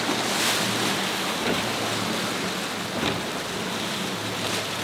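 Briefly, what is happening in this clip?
Surf and choppy inlet water with wind on the microphone, a Yamaha outboard engine running steadily underneath, and a few sharp splashes as the hull slams through the waves.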